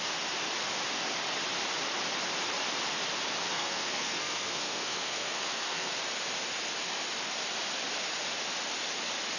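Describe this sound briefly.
Large waterfall pouring down steep rock slabs, heard close up at its base: a loud, steady rushing hiss that does not change.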